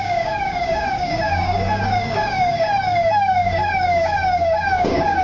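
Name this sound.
fire engine siren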